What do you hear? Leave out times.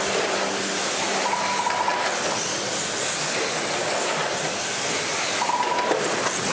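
Radio-controlled model cars racing on an indoor carpet track give a steady high hiss and whine of motors and tyres.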